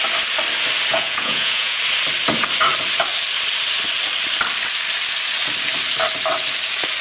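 Spaghetti and bacon sizzling steadily in a hot skillet as they are stirred and tossed with a metal utensil, with scattered clicks and scrapes of the utensil against the pan.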